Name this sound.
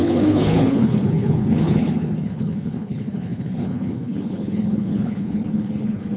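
engine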